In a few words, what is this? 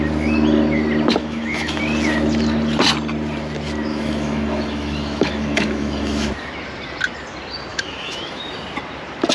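camping stove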